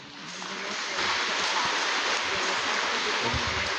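Audience applauding, swelling up within the first second and holding steady, with a sharp click at the very start.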